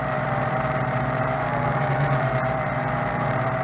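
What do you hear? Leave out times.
Tarantula X6 quadcopter's motors and propellers whining loudly and close up, several pitches sounding together.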